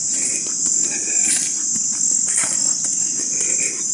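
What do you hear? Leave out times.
Steady, high-pitched chorus of insects chirring in grassland.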